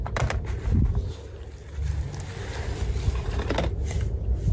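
A plastic toy pistol being handled and set down in a plastic basket: two light knocks, about half a second and a second in, then faint rustling of grass being brushed by hand.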